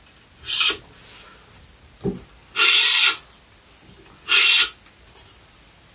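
Badminton string (Yonex BG80) being pulled through a racket frame, making three rubbing zips: a short one about half a second in, a longer, louder one a couple of seconds later and another near four and a half seconds in. There is a short low knock just before the longest pull.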